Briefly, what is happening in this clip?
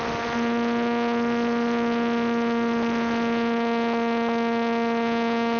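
Electric motor and propeller of a ParkZone T-28 Trojan RC plane, heard from its onboard camera in flight: a steady whine with a rush of air.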